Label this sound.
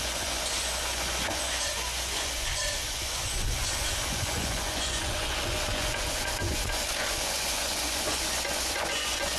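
wok frying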